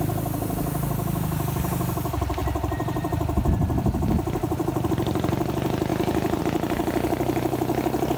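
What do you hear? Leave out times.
Air compressor running steadily to feed a spray gun.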